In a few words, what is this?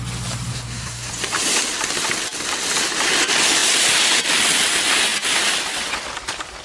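reeds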